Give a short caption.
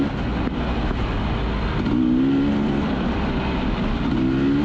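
Off-road enduro motorcycle engine running hard under the rider.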